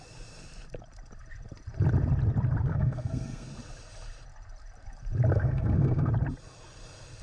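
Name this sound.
scuba regulator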